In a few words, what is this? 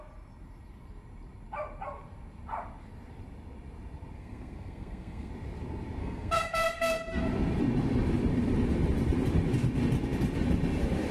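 train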